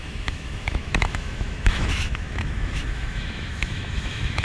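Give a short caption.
Small motorboat under way at speed: a steady rush of wind and water over a low rumble, broken by irregular sharp knocks as the hull meets the chop.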